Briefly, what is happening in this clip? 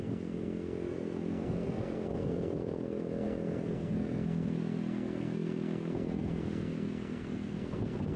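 An engine running steadily with a low, rough hum.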